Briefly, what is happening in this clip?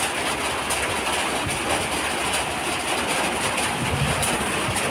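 A steady, loud rushing noise with irregular low bumps.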